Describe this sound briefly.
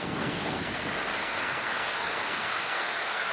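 Skis sliding down a groomed snow slope.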